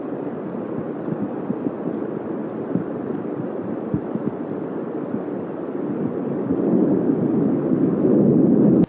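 Thunderstorm heard through an outdoor nest-cam microphone: a steady, low rumbling noise that swells louder about six and a half seconds in and again near the end, then cuts off abruptly.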